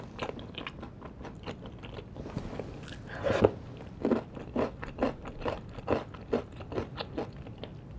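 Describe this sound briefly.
Close-miked biting and chewing of sauce-coated Korean fried chicken (yangnyeom chicken): irregular crisp crunches of the fried coating between quieter chewing.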